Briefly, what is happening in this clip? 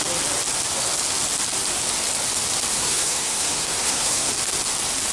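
Steady hiss of food sizzling on a hot teppanyaki griddle, with a few faint clicks.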